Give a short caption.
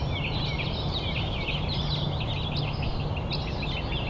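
Many birds chirping and calling at once, a dense chorus of quick, high chirps and trills, over a steady low background noise.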